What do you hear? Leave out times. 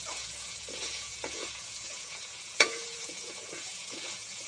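Small pieces of meat frying and sizzling in a metal wok, with a metal ladle repeatedly clicking and scraping against the pan as they are stirred.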